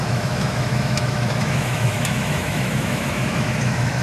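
Jeep engine running with a steady low rumble on a rough mountain track, with a few sharp knocks over it.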